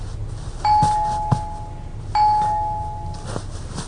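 Two-tone doorbell chime, a higher note then a lower one, rung twice about a second and a half apart, each ring followed by a short click.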